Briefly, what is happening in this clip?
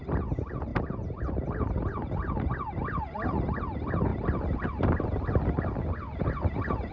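Vehicle siren in a fast yelp.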